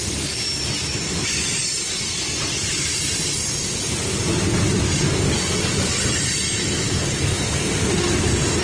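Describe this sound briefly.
Covered hopper cars of a freight train rolling past close by: a steady rumble of steel wheels on rail, with thin high-pitched wheel squeal coming and going and an occasional knock as trucks pass.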